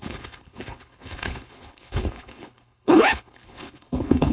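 Zipper of a fabric zip pouch being worked in several short rasping pulls, the loudest about three seconds in.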